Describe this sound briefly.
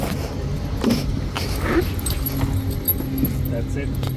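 Lamborghini Aventador SV scissor door pulled down by its strap and shut: a quick run of light clicks.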